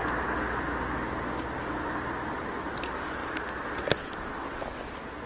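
Steady outdoor background hiss that slowly fades, with two short clicks about three and four seconds in.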